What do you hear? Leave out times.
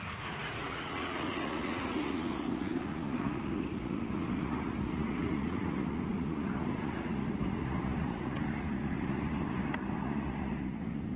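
Cessna Citation CJ1 business jet taking off on its two turbofans.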